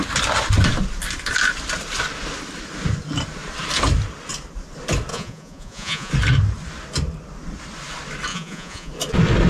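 Firewood sticks and twigs handled and set down by hand, with scattered light knocks, clicks and rustles. A longer rushing sound comes near the end.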